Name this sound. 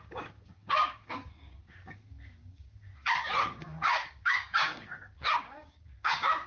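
dog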